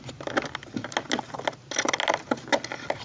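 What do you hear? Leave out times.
Plastic interior trim panel from a BMW E39's rear pillar handled by hand.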